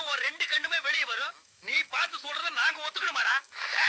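Speech only: rapid Tamil film dialogue, with a short pause about one and a half seconds in.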